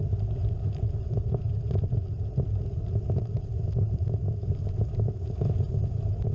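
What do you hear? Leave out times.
Gravel bike rolling fast over a gravel road, heard through a bike-mounted GoPro: a steady low rumble from the tyres and frame with scattered small clatter from loose gravel and rattling parts.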